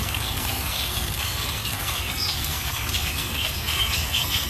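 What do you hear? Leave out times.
African goslings peeping, a run of short high calls repeated in quick clusters, over a faint steady trickle of water.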